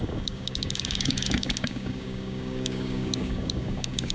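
Boat motor running steadily at low trolling speed, with runs of rapid clicking from a conventional trolling reel as a hooked king salmon is fought.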